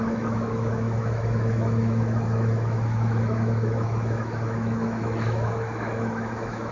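R160A-2 subway train standing at the station platform, its auxiliary equipment and air conditioning giving a steady electric hum with a few held low tones over a wash of noise. The main low tone eases slightly about four and a half seconds in.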